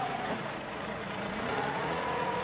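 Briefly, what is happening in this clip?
A heavy diesel engine working under load.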